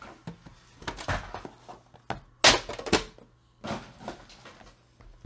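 A series of short knocks and thumps as a cardboard trading-card box, a 2018 Panini Immaculate Collection Collegiate Football box, is handled: the outer box is opened and the inner box is set down on the table. The loudest knock comes about two and a half seconds in.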